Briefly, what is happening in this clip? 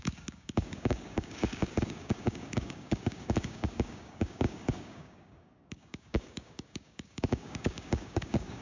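Aerial fireworks going off in quick succession.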